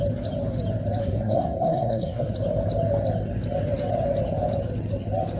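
Spotted doves cooing, several overlapping low, wavering coos running on without a break.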